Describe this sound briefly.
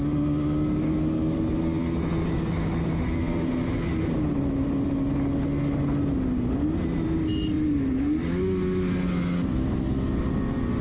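Motorcycle engine heard from the rider's seat while riding, its pitch rising and falling with throttle and gear changes.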